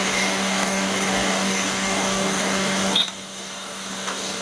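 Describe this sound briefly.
ITL LMGA 200 automatic band saw running and cutting through a solid round steel bar, a steady machine hum with several fixed tones.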